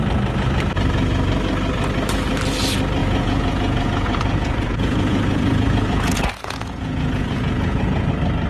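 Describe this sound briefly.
Car engine idling steadily while a tyre rolls slowly over small objects on paving.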